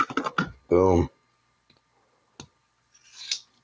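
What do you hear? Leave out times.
A cardboard box being cut and opened by hand: scraping, rustling and thunks of cardboard as a sleeve is slid off and the flaps are pulled open.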